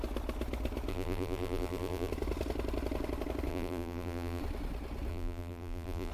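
The Flying Millyard's 5000cc V-twin, built from Pratt & Whitney Wasp radial aero-engine cylinders, running at very low revs under way: a steady, even beat of slow firing pulses. It sounds like it's ticking over, basically at idle.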